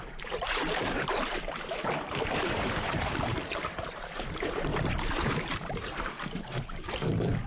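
Water splashing and sloshing against a kayak hull as a hooked tarpon thrashes at the surface alongside, with irregular knocks and splashes throughout.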